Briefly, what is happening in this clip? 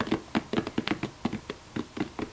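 Fingernails scratching and picking at fabric couch upholstery in quick, irregular strokes, a lure noise for a kitten to pounce at.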